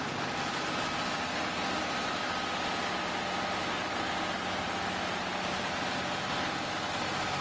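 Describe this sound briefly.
Rosenbauer Panther airport crash tender's engine running steadily while driving its fire pump, with the continuous hiss of its water turret jet.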